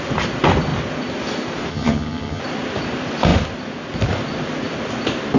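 Cardboard boxes being unpacked and set down on a counter: handling noise broken by about five knocks, the loudest near the end.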